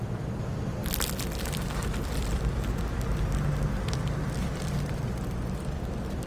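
Crisp-crusted waffle torn apart by gloved hands: its crust crackling and crunching, sharpest about a second in, then smaller crackles, over a steady low hum.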